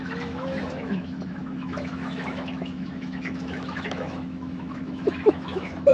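Water lapping and trickling against the hull of a small fishing boat as it is rocked side to side, over a steady low hum.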